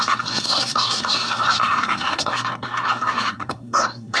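A fork beating pancake batter in a bowl: fast, scratchy, rhythmic strokes of the utensil against the bowl. The stirring stops near the end and two short sliding squeaks follow.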